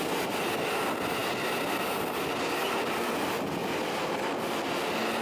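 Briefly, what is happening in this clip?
JNR 115 series electric train pulling away close by. Its wheels knock over the rail joints at a quickening pace and a traction-motor whine rises in pitch as it gathers speed.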